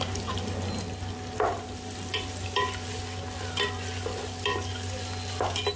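Sliced onions frying in hot oil with whole spices, sizzling steadily, while a wooden spatula stirs them and knocks against the pot about eight times. The sizzle cuts off suddenly near the end.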